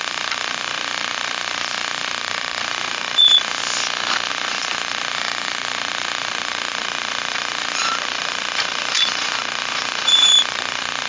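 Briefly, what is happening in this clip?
Steady electrical hiss and hum from a sewer-inspection push camera's recording system, with a few scattered sharp clicks and short high squeaks as the push cable is pulled back out of the line.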